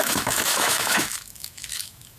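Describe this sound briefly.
Paper leaflets and a clear plastic bag handled by hand during a lens unboxing, rustling in bursts separated by short pauses.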